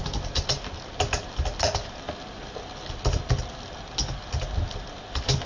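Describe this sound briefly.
Computer keyboard typing in irregular spurts of quick key clicks, with short pauses between phrases.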